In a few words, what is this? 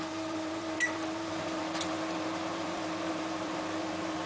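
microwave oven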